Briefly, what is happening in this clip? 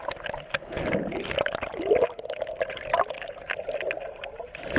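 Underwater sound picked up by a GoPro in its waterproof housing in shallow surf: muffled churning and gurgling of sea water, with many small clicks and knocks.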